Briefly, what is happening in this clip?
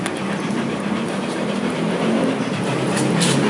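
Dogs panting.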